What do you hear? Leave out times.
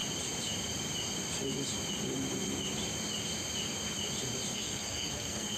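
Crickets chirping steadily in a fast pulsing rhythm. Two sharp knocks cut through.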